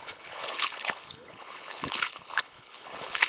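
Wading footsteps in waders sloshing through the shallow water and mud of a boggy marsh, four splashy strides about a second and a quarter apart.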